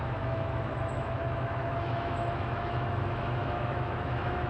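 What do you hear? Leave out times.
Union Pacific diesel freight locomotive approaching slowly, its engine rumbling low with a thin whine that rises slightly in pitch. It grows gradually louder as it nears.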